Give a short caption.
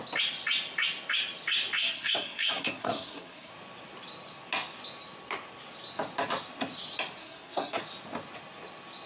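Small birds chirping again and again, over scattered clicks and taps of hand tools working on a car door's side-mirror mount.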